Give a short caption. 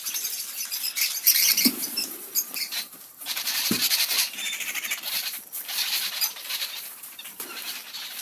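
Paper blending stump rubbing across drawing paper in short, irregular strokes, a dry scratchy hiss.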